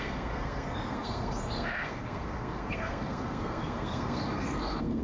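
Grey heron giving three short, harsh croaking calls over about three seconds, with small birds chirping high in the background.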